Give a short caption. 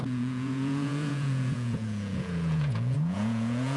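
Off-road rally Jeep engines revving hard under load, the pitch rising and falling again and again as the throttle is worked, with occasional knocks.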